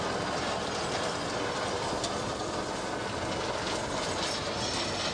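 Tractor-mounted rotavator-ridger working soil: a steady, dense mechanical clatter from the blade rotor and its gearbox churning the ground as the tractor pulls it along.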